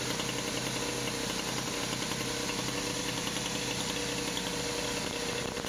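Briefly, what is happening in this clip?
Raleigh Wisp moped's tuned Motobecane AV7 two-stroke engine, fitted with a 46 mm cylinder and a Dellorto 15/15 carburettor, running steadily on its stand with a constant buzz.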